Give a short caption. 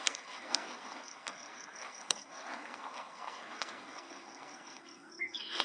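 Rustling of tall grass and handling noise from the rod while a small bass hooked on a frog lure is brought in, with insects chirring steadily behind.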